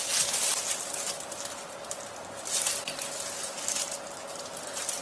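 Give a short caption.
Kitchen cooking sounds: utensils and dishes clicking and clinking.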